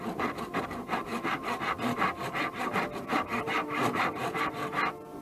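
Hand rasp scraping over carved wood in quick back-and-forth strokes, several a second, rounding a walking stick's snake-shaped body; the strokes stop about five seconds in.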